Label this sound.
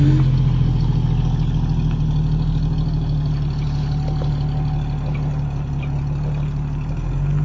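car engine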